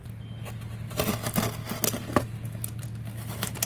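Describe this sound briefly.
Irregular sharp clicks and taps with short bursts of scraping and crinkling: small hard phone parts and hand tools handled on a work surface while a broken smartphone is taken apart. A steady low hum runs underneath.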